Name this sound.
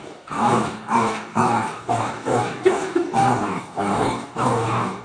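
dog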